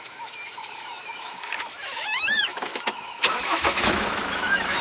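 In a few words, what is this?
vehicle engine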